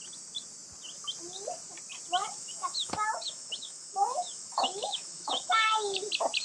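Birds chirping and calling over a steady high-pitched hiss, the calls coming thicker in the second half.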